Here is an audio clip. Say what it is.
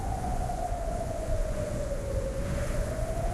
Sandstorm Looping
sandstorm, wind